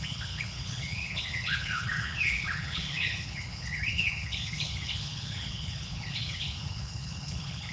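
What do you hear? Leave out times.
Birds chirping and calling in the forest canopy: many short, quick notes overlapping throughout, over a faint steady high insect-like tone and an even low rumble.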